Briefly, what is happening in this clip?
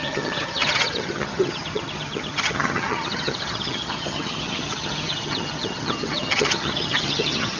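A dressage horse's hoofbeats on a sand arena, with scattered sharp clicks, while something chirps high and fast at times in the background.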